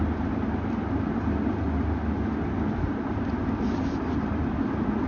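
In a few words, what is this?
pencil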